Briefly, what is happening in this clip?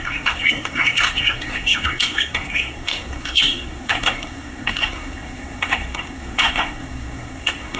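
Budgerigar warbling.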